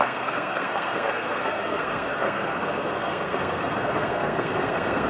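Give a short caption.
Steady rush and lapping of river water.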